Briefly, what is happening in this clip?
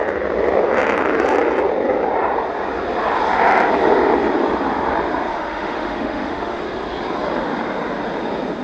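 Jet engines of two F-35A Lightning II fighters, each a single Pratt & Whitney F135 turbofan, running on the runway before takeoff.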